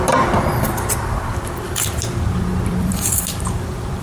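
Kitchen shears cutting through a trout's neck to take off the head: several faint, sharp snips and crunches of the blades through bone.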